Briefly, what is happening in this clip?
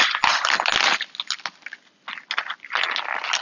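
Meal-kit packaging being handled and opened: crinkling and rustling.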